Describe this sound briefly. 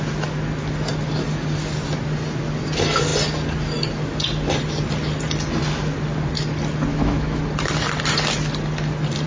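Scattered clicks and clinks of chopsticks on a plate and a metal bowl as braised fish is picked apart and eaten, over a steady low hum.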